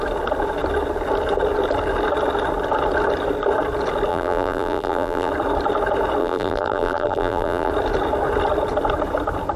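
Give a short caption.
Mountain bike rolling fast along a dirt trail, heard through a bike-mounted camera: a steady rush of tyre and wind noise.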